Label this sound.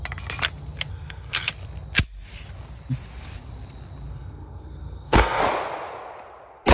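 pistol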